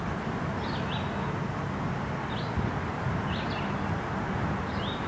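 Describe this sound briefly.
Freight train of loaded trash containers rolling steadily past: an even rumble of wheels on rail.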